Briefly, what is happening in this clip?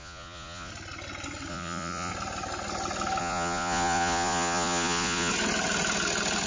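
Al-Ghazi tractor's diesel engine running steadily.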